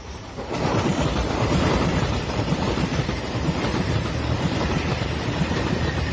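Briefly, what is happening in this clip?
JR Shikoku 2700-series diesel limited express train approaching and passing close by. Its engines and wheels on the rails grow louder.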